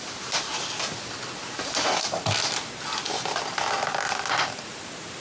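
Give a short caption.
A hardcover comic album being handled and opened.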